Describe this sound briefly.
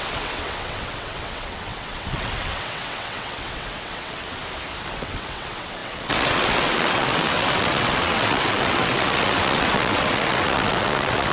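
A mountain bike rolling over a rocky trail with wind on the microphone.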